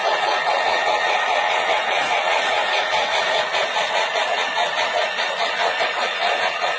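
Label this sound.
model train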